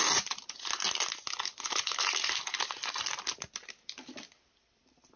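Foil wrapper of a Pokémon card booster pack crinkling and tearing as it is ripped open by hand. The crinkling is dense for about three and a half seconds, thins to a few light rustles, and stops about four and a half seconds in.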